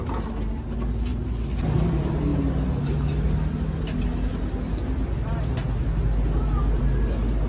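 Street noise: a steady low rumble of a motor vehicle engine, with a low steady hum coming in about one and a half seconds in. People are talking in the background.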